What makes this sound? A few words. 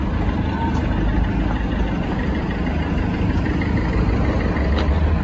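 diesel train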